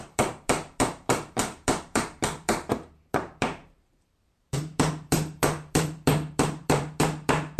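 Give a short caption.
Small hammer tapping rapidly on the leather hinge of an old bellows.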